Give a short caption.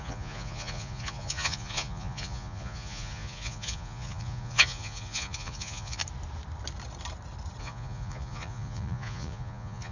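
Small kindling fire of thin split sticks and feather-stick curls crackling with sharp irregular pops.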